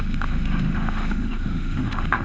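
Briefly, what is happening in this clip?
Outboard motor of a small inflatable Zodiac running steadily under way while trolling, with irregular knocks and clicks over it.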